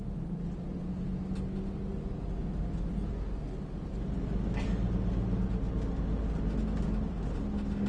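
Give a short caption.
A Mercedes-Benz OH 1526 coach's diesel engine and road noise, heard from inside the cabin while under way. The steady low rumble carries an engine note that slowly rises and falls with engine speed, with occasional small rattles and clicks.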